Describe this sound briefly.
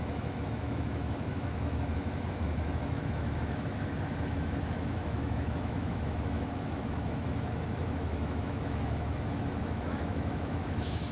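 Caterpillar-engined Alsthom diesel-electric locomotive pulling slowly away, its diesel engine running with a steady low rumble.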